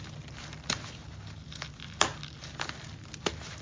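Plastic clicks from a Therm-a-Rest NeoAir XTherm WingLock valve as its cap is pressed on and off to test the fit after the tight rim was scraped down, with the pad's fabric crinkling under the hands. Three sharp clicks, the loudest about two seconds in.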